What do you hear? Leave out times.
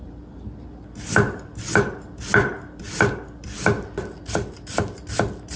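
A kitchen knife cutting on a wooden cutting board.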